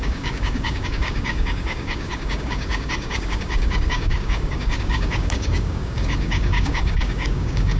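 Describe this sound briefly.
A chihuahua panting rapidly and steadily, with a few brief breaks: stress panting from fear of a thunderstorm.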